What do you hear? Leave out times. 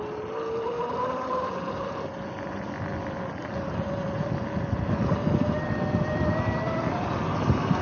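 Sur-Ron X electric dirt bike riding at speed: the electric motor's whine glides up and down in pitch with speed, over wind rushing on the microphone and rattles and knocks from the bike going over bumpy grass.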